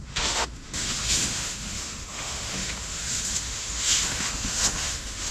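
Nylon fabric of a down sleeping bag and a jacket rustling and swishing as a person sits up in the bag and pulls the jacket on.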